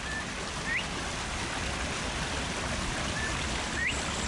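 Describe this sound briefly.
Forest ambience.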